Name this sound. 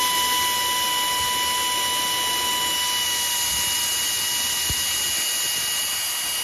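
electric ratchet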